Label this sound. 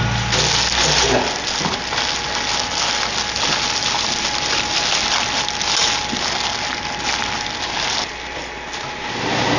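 food cutting machine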